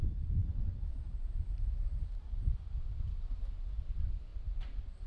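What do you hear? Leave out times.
Wind buffeting the camera's microphone outdoors, a loud, fluttering low rumble.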